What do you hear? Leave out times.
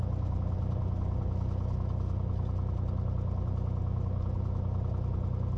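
Cessna 182T's Lycoming IO-540 six-cylinder engine and propeller running steadily at high power during the takeoff roll, heard from inside the cabin.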